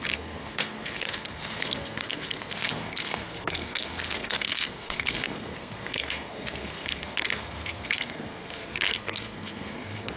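Irregular crinkling crackles and clicks as a two-month-old Maine Coon kitten chews and paws at a small yellow toy, with the densest run in the middle.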